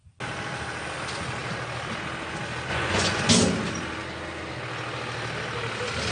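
Massey Ferguson farm tractor's engine running steadily, with one loud clunk about three and a half seconds in.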